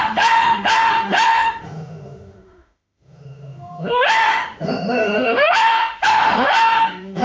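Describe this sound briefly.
A dog barking repeatedly in quick runs of several barks, growling low between them.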